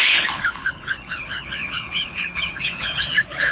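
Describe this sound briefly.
Birds chirping and twittering throughout.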